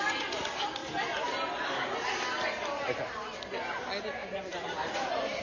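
Many people chattering at once in a large hall: overlapping voices with no single speaker standing out.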